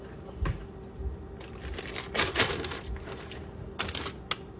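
Paper food bag crinkling and rustling as it is handled, in a few crackly bursts, the longest about two to three seconds in and a shorter one near the end.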